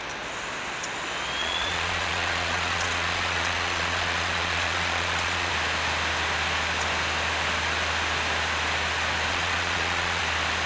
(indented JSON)
{
  "title": "Poznan, Mateckiego street - unreadable cd",
  "date": "2019-04-30 11:46:00",
  "description": "domestic recording. a sound that used to be almost an everyday experience but now becoming more and more obsolete. I'm getting rid of my old laptop. It's the last device I have with a cd drive. You can hear the sound of an unreadable cd. The drive is trying to access the files but it struggles and in the end just spins really fast endlessly. seems like I won't get to hear this any more. (roland r-07)",
  "latitude": "52.46",
  "longitude": "16.90",
  "altitude": "100",
  "timezone": "Europe/Warsaw"
}